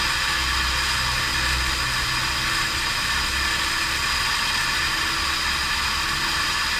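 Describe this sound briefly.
Steady hiss of recording noise with a faint low hum underneath; nothing else stands out.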